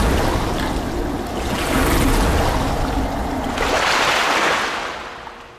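Rushing, surf-like noise that swells about two seconds in and again about four seconds in, then fades out to silence.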